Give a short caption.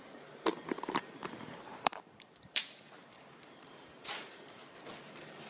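Handling noise of a recording phone or camera being picked up and moved: a run of irregular clicks, bumps and rubbing against the microphone.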